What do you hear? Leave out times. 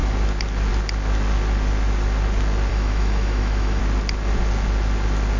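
Steady low electrical hum with a constant hiss.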